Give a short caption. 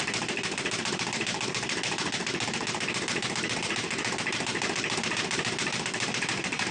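Speed bag being punched without a break, knocking against its wall-mounted rebound platform in a fast, even rattle.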